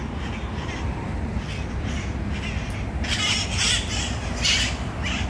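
Small parrots giving harsh, repeated squawking calls, faint at first and louder and closer together from about two and a half seconds in.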